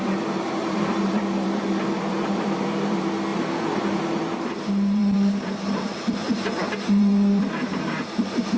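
ShopBot desktop CNC router's high-speed spindle running with the bit cutting into wood: a steady hum with cutting noise over it. About halfway through the sound turns uneven, with two short surges.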